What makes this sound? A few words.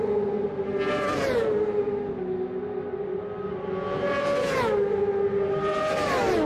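racing motorcycle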